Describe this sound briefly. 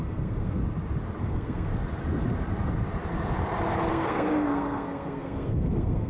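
Wind buffeting the microphone of a camera on a moving bicycle, a steady rumble with road noise underneath.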